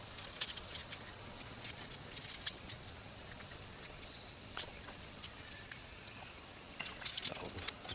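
Steady high-pitched chorus of insects, with a few faint clicks scattered through it.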